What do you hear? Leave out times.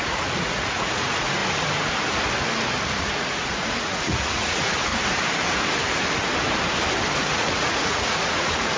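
Sea washing against a rocky shoreline: a steady rushing of small waves that swells and eases slowly, with a few faint knocks.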